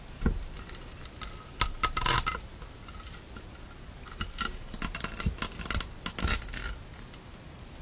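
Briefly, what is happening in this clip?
Live octopus handled by hand: wet, sticky crackling and squelching as its tentacles and suckers are pulled off a ceramic plate and off the fingers, in several irregular bursts.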